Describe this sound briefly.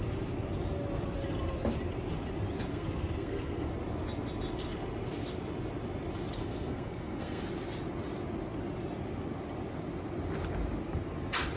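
R188 subway train running: a steady low rumble.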